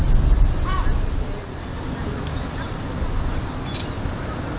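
A low, gusty rumble, loudest in the first second and a half, with a short bird call about a second in and a few faint, thin high calls near the middle.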